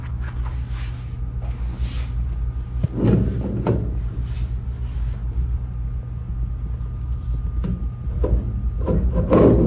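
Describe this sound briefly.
Hands handling paper and a cork packing sheet on the bed of a letterpress proof press.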